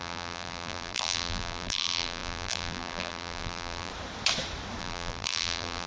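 Wooden staffs clacking together in a staff-fighting bout: six sharp knocks at uneven intervals, starting about half a second in.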